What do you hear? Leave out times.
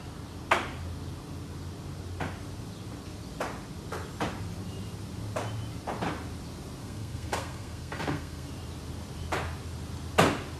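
A car wash foam brush worked over a car roof, its handle and hose giving about a dozen sharp, irregular clacks and knocks.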